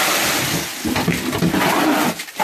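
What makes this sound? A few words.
shovel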